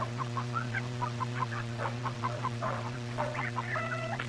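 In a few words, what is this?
chicken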